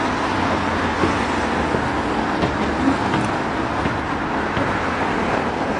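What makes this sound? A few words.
vehicle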